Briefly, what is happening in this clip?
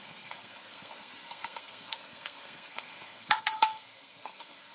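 Boondi batter dripping through a perforated ladle into hot oil, sizzling steadily as the drops fry.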